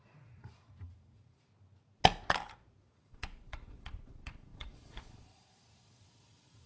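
Two sharp knocks followed by a quick run of about six light clicks and clinks of small hard objects, then a faint hiss.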